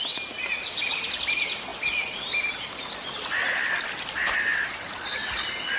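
Songbirds calling in woodland: a run of short chirps and whistles, quick trilled notes in the first half and lower whistled phrases in the second.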